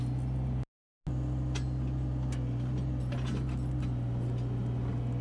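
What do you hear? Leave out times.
Diesel engine of a compact earthmoving machine running steadily at a constant speed.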